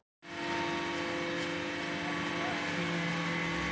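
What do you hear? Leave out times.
Hydraulic metal-chip briquetting press running.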